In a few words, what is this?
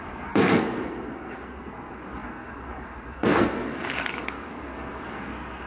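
fireworks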